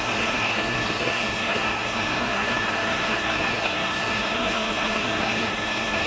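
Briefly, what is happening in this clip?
Tour helicopter in flight heard from inside the cabin: a steady engine whine with several held tones over a constant roar, and the rotor's low, even beat underneath.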